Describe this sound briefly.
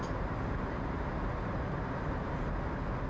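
Steady rushing cabin noise of a Boeing 747-8 in cruise flight, the airflow and engine noise heard inside the cabin.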